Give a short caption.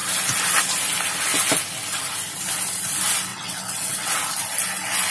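Food sizzling in a hot wok while a spatula turns it, scraping and knocking against the pan.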